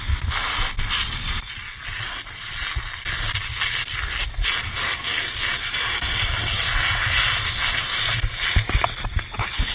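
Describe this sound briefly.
Fire hose jet spraying water into a burning car, a steady hiss and splatter of water on hot metal and upholstery, with a low rumble underneath and a few knocks.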